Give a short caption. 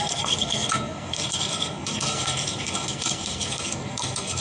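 Two raw eggs being beaten with a metal wire whisk in a bowl: a quiet, steady run of irregular light clicks as the wires tap against the bowl.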